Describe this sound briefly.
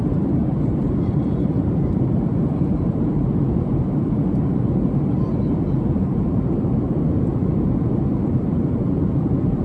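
Steady cabin noise inside a Boeing 737-700 in descent: a constant low rush of airflow and CFM56 engine noise.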